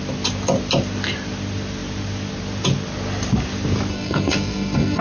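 Steady low mains hum with buzzy overtones from a powered-up Pye/Astor T25X black-and-white television set running on full 230 V mains, with scattered short clicks and knocks over it, the loudest right at the start and about four and a half seconds in.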